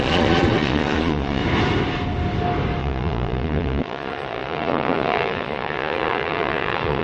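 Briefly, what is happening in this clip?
Boeing 777-300ER's GE90 turbofans at takeoff thrust as the jet climbs out overhead: a loud, crackling rumble with a high fan whine that slowly falls in pitch as it passes and moves away.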